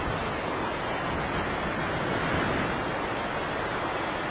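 Steady rush of airflow buffeting the microphone in flight.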